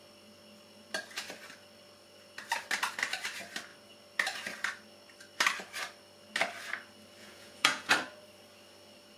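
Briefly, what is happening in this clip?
Metal spoon scraping and clinking against plastic yogurt cups and a metal baking pan while chocolate yogurt is scooped and dolloped onto a cake.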